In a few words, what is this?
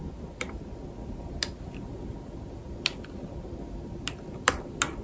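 spoon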